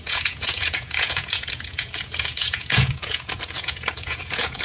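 Foil wrapper of a Pokémon trading card booster pack being torn open and crinkled by hand: a quick run of sharp crackles and crinkles, with one loud rip about three seconds in.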